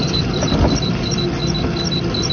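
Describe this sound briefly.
Bicycle trailer rolling along, a steady rumble with knocks and rattles that grows louder.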